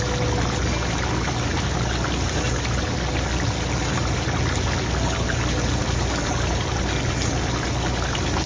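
A pan of chicken curry sauce bubbling at a steady simmer as it reduces: a continuous hiss with many small pops, over a steady low hum.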